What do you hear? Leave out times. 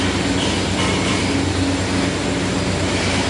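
Steady machinery hum and drone of a steam-kettle mawa (khoya) plant running.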